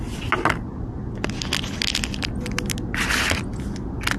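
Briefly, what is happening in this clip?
A paper-wrapped cardboard box being unwrapped and opened by hand: irregular crinkling, tearing and rustling of paper.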